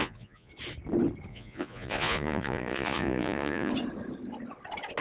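About five sharp knocks and thuds on a plywood door frame as it is handled and set in place, the loudest a dull thud about a second in. Between about two and four seconds in there is a stretch of scraping and rubbing.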